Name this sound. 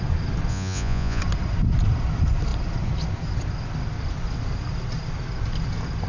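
cricket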